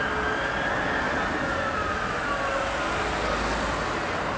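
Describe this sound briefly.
Sirens of two Mercedes-Benz Atego fire engines responding: a wail of slow rising and falling sweeps together with a hi-lo two-tone, over traffic noise.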